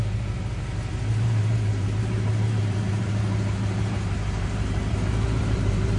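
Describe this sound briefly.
Ford Mustang Boss 302's 5.0-litre V8 idling as the car creeps forward at low speed.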